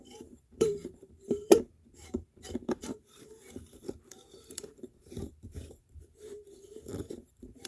Sound effects > Objects / House appliances
TOYMisc-Samsung Galaxy Smartphone Etch A Sketch, Sketching, Knobs Turning Nicholas Judy TDC
An etch-a-sketch with someone sketching and turning knobs.